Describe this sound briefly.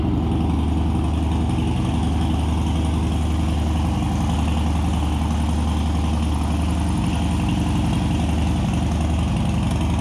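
Harley-Davidson Dyna's V-twin engine idling steadily through a Bassani Road Rage 3 two-into-one exhaust.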